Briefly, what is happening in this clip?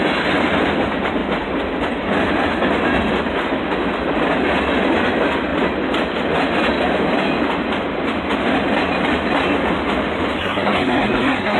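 Freight cars of a Norfolk Southern freight train rolling past: a steady rumble and rattle of steel wheels on rail, with clickety-clack as the wheels cross rail joints.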